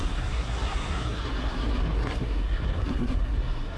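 Loud, steady low rumble of engine and road noise inside a vehicle's cabin while driving over a rough, broken road, with a single sharp click or knock about two and a half seconds in.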